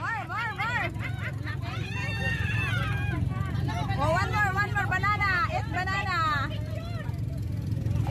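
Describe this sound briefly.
A group of women talking and laughing over one another, several voices overlapping, above a steady low rumble.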